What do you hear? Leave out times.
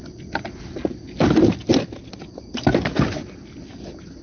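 Handling knocks on a kayak deck: a fish measuring board and the catch being moved about, giving a few short sharp thumps and clatters.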